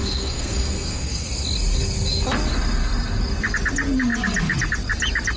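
Wild nature ambience: insects chirping over a steady low rumble. About two and a half seconds in there is a sharp click, then a rapid run of chirps, about eight a second, lasting nearly two seconds.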